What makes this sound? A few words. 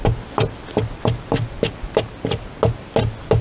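hatchet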